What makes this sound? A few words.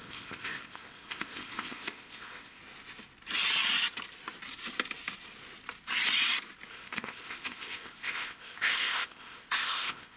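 knife cutting paper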